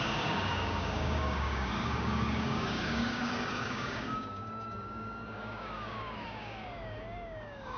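A car engine running hard in a parking garage, with dense noise and a strong low rumble for about five seconds. It cuts off suddenly, and a single high tone takes over that holds, then slides slowly down in pitch.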